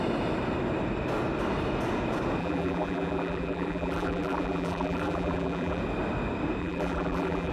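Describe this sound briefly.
R160 subway train pulling out of the station and running past the platform. The cars rumble steadily and the wheels click over rail joints, with high steady squealing tones that jump in pitch several times.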